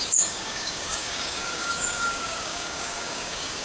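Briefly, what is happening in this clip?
Night-time nature ambience.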